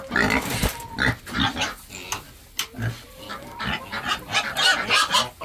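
Pigs grunting in short, irregular bursts while being fed hay.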